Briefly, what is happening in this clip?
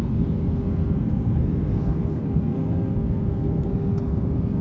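Airliner cabin noise on the descent with the flaps extended.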